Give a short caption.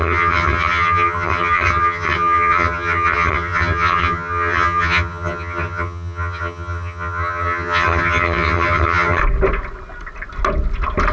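Water rushing and splashing along the hull of a 2-metre radio-control ACC One Design yacht under sail, heard muffled through a GoPro's waterproof housing on the deck, with many small ticks of spray and drops hitting the case and a steady low tone underneath.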